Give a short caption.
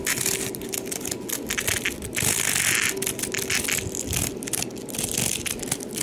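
Newly moulted male dog-day cicada with a deformed wing fluttering and scrabbling on a wooden tabletop: irregular faint ticks and rustles.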